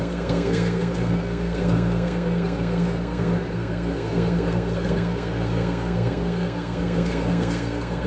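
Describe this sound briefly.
Agmac peanut-paste machine (colloid-mill emulsifier) running steadily as it grinds peanuts into paste, its electric motor giving an even, unbroken hum.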